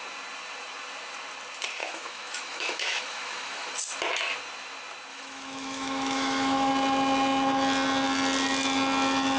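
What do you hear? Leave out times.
A few light knocks and clicks of workshop handling.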